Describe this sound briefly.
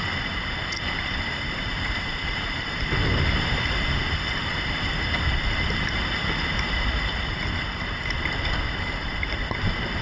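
Thunderstorm.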